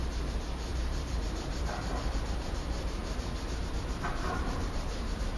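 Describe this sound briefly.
Pencil shading on sketch-pad paper: faint, fast, even back-and-forth scratching strokes, over a low steady hum.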